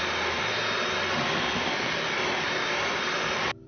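Electric hand mixer running steadily with a faint high whine as it beats creamed cake batter. The sound cuts off suddenly near the end.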